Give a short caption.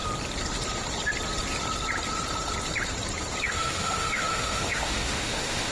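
Shallow water trickling steadily, with short bird chirps scattered throughout.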